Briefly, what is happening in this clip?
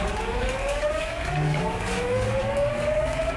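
Tokyu 9000 series electric train heard from inside the passenger car, its traction motors' inverter whine rising steadily in pitch as the train picks up speed, over a low running rumble.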